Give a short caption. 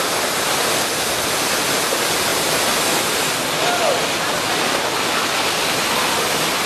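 Kapil Dhara waterfall.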